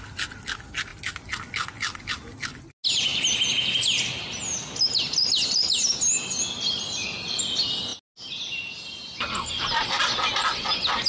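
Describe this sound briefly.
A run of different animal calls, one after another with hard cuts between them.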